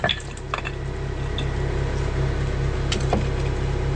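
A concrete block thrown down onto a boulder hits with a loud crack just after the start, to break the block up, followed by a few lighter knocks of concrete on stone. A skid steer's diesel engine idles steadily underneath with a low pulsing hum.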